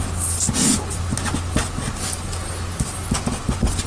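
Steady low electrical hum with light, irregular taps and clicks of a pen writing out a formula.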